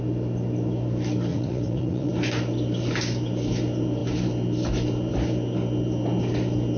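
Aquarium pump humming steadily at a low pitch, with scattered faint clicks and ticks of water over it.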